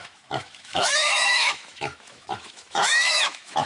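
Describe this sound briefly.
A pig squealing in distress while two dogs bite and hold it: repeated long, shrill, loud squeals.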